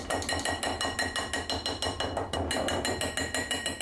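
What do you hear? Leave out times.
Metal mesh sieve tapped rapidly against the rim of a bowl to work soup through the mesh. Two single knocks come first.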